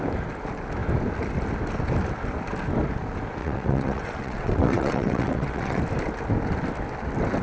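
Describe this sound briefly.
Wind rumbling on an action camera's microphone during a bicycle ride.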